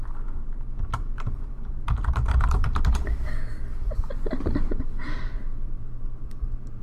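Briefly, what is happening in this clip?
Typing on a computer keyboard heard through a computer microphone.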